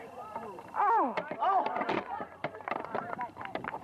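Several voices shouting out on a lacrosse field during play, loudest about a second in. Through the second half there is a quick scatter of short sharp clacks.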